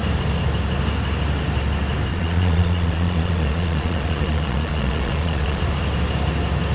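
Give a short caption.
Diesel engines of a Terex RH170 hydraulic front shovel and a Terex TR100 haul truck running steadily, with a low drone and a steady high whine.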